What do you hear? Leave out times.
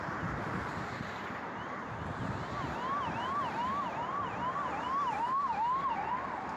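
Street traffic noise with a vehicle siren sounding in two short spells.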